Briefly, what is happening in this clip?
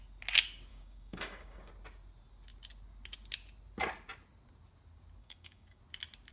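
Small metal parts (screws, a hex key, a machined aluminium adapter and a steel pneumatic cylinder) clinking, knocking and scraping on a wooden workbench as they are handled and fitted together. The knocks come singly and sparsely.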